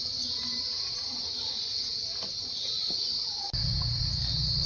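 Steady, high-pitched insect chorus chirring in the countryside. A low rumble comes in suddenly near the end.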